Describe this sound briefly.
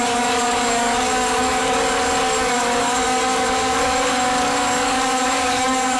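Small multirotor drone's electric motors and propellers whining steadily at close range, very loud, with a few tones that shift slightly in pitch as the drone manoeuvres.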